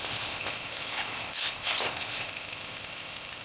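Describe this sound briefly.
A page of a photobook being turned by hand.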